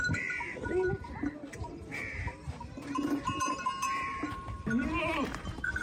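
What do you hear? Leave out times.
Farm animals bleating in several short calls.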